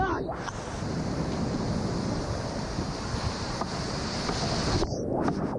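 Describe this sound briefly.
Rushing whitewater rapids and splashing around a kayak, heard loud and close with wind buffeting the microphone. Several times the sound turns suddenly dull and muffled as water washes over the camera.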